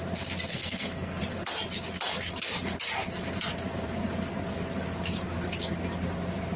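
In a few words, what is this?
spice packet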